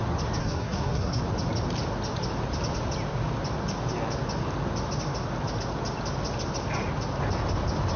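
Rapid, high-pitched ticking calls of a small animal in short runs, several a second, over a steady low background rumble.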